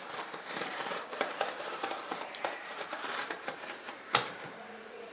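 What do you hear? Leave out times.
Scissor blade slicing and scraping along packing tape on a cardboard box seam.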